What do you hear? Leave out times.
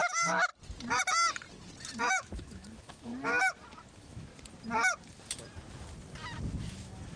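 Hand-blown goose calls giving loud, close honks and clucks.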